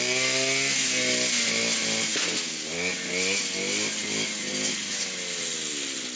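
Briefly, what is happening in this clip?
Blade Alpin 520 two-stroke brushcutter mowing tall grass with a metal blade, its engine speed rising and dipping over and over as the blade bites into the grass.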